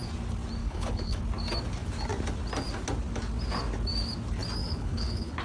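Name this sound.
pigeon squab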